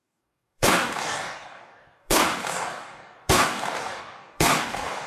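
Five rifle shots from an IWI X95 bullpup rifle firing 5.56 mm ammunition, evenly paced about one every second and a bit, each shot ringing out in a long fading tail. The last shot comes right at the end.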